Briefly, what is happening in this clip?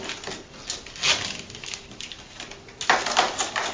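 Wiring harness in corrugated plastic split loom being gathered and moved by hand, its plastic connectors and loom clicking and rustling in irregular bursts.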